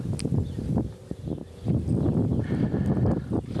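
Water being forced through a garden hose from a frost-free yard hydrant, sputtering and surging in irregular rough gushes as trapped air is pushed out ahead of the flow.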